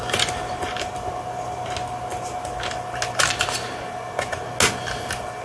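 Small screwdriver turning a screw in a laptop's hard-drive bay: faint scattered clicks and scrapes of the tool on the screw and metal, with one sharp click about four and a half seconds in, over a faint steady tone.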